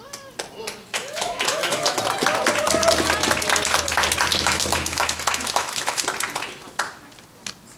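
Audience applauding, with a few voices mixed in. The clapping starts about half a second in, builds, and fades out about a second before the end.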